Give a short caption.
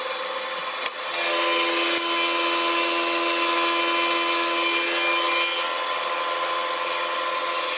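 Milling machine face-milling a small metal block down to thickness, running steadily as the cutter works across the part.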